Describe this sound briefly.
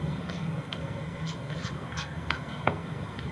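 Metal spoon stirring soap chunks in liquid in a ceramic saucer, giving scattered light clicks against the dish.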